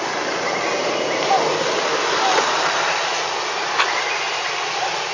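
Steady outdoor background hiss with a few faint short chirps, and a single sharp click about three and a half seconds in.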